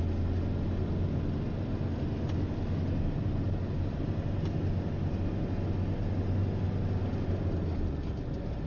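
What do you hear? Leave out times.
Steady low rumble of a car driving, heard from inside the cabin.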